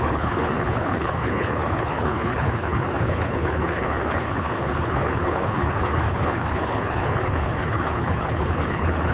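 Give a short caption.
Vehicle driving over a snow-covered dirt road: a steady, unbroken rumble of engine and tyres.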